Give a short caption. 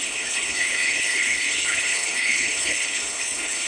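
Steady high-pitched insect chorus from the riverside vegetation.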